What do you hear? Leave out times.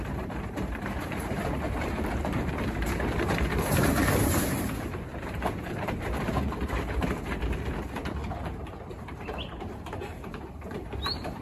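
Sheep hooves and a sheepdog's feet clattering and scuffling over the slatted wooden floor of a shearing shed as the dog moves the sheep through the pens.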